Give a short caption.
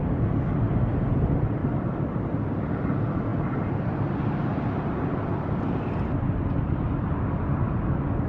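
Drone of a passing inland cargo barge's diesel engine.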